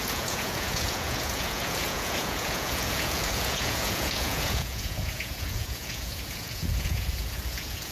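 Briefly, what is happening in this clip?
Steady rain falling during a night thunderstorm, with scattered drops ticking sharply on a nearby surface.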